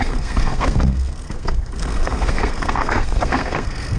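Mountain bike descending a rocky dirt singletrack: tyres rolling over loose stones, with the bike rattling over bumps and wind buffeting the helmet-camera microphone. A heavy thump comes about a second in.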